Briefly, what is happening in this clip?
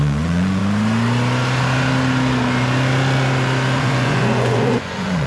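A 4WD SUV's engine running at high revs under heavy load as it drives through deep mud ruts.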